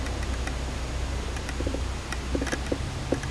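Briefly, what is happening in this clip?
Low steady hum with faint, scattered light clicks and ticks.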